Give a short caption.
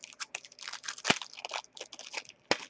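Trading cards and their foil pack wrappers handled by hand.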